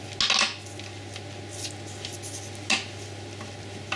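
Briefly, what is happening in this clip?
Hand ratchet clicking in quick strokes as an engine-to-gearbox bolt is undone.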